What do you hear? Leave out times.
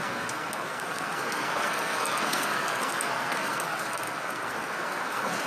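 Heavy storm rain and wind against window glass: a steady hiss with faint scattered ticks of drops.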